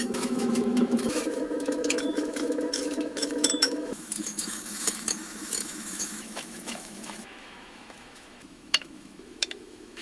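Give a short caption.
A run of food-preparation sounds without speech.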